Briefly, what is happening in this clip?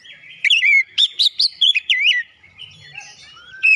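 Oriental magpie-robin singing.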